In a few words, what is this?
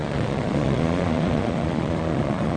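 ocean waves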